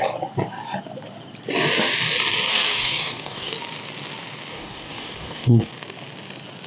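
Water poured from a cup onto campfire embers, hissing loudly for about a second and a half, then a fainter hiss as it dies away.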